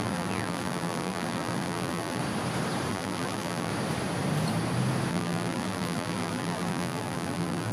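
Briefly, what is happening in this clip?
Steady low rumble of road traffic, with a continuous high insect drone and a few short bird chirps scattered through.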